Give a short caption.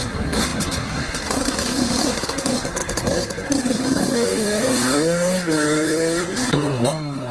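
Engine of a 50cc supermoto motorcycle running under way with rushing air noise.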